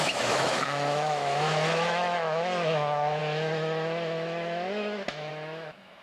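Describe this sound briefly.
A Seat Cordoba WRC, a turbocharged four-cylinder World Rally Car, comes in fast on a snowy stage.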